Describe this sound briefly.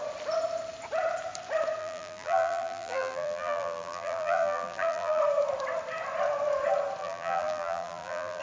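A pack of beagles baying and howling as they run a rabbit on its scent trail. Several dogs are heard at once, their overlapping calls carrying on almost without a break.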